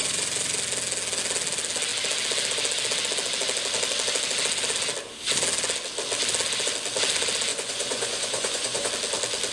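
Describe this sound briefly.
Small twin-cylinder double-acting oscillating model steam engine running fast on compressed air, a steady hissing chuff and mechanical rattle.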